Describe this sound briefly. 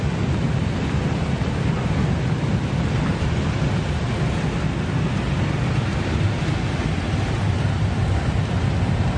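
Stainless-steel air-bubble food washing machine running: a steady, loud low hum from its blower and motors over an even churning hiss of agitated water.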